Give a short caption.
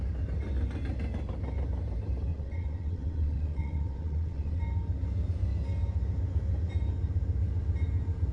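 Amtrak train passing close by: a loud, steady low rumble of the diesel locomotive and wheels on the rails.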